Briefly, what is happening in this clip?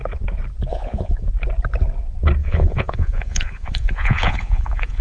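Lake water sloshing and splashing around a waterproof action camera held at the surface and dipped under, with a constant low rumble and many short, irregular splashes.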